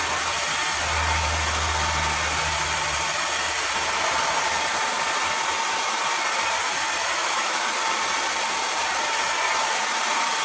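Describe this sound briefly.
Hand-held hair dryer blowing steadily, a constant whine over the rush of air.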